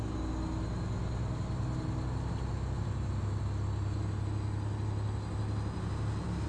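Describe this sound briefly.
Freightliner Classic XL semi truck's Detroit Diesel Series 60 12.7-litre engine pulling steadily at road speed, heard from inside the cab with road noise.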